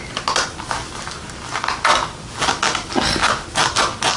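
A small zippered fabric makeup bag being handled and its zipper worked open, giving a string of short scratchy rasps and clicks, with a longer rasp about one and a half seconds in.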